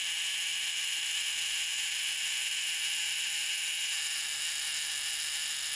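Minolta SR-1s's mechanical self-timer running down with a steady, high clockwork buzz that weakens over the last couple of seconds. The self-timer is in bad condition and gets stuck before finishing its run.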